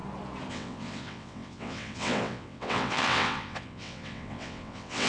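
A cured fibreglass mould being pried off its pattern with a plastic demoulding wedge. The laminate gives three noisy bursts as it pulls free. The loudest and most sudden comes about three seconds in.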